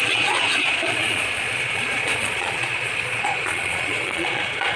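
Ground masala paste sizzling steadily in hot oil in a metal pan, with a metal spoon scraping and clinking against the pan during the first second and a few single clinks after that, the sharpest one near the end.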